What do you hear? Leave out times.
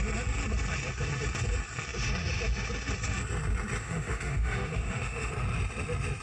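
Car stereo tuned to a distant FM station on 89.5 MHz, the weak signal coming through as a steady hiss of static with faint programme audio underneath.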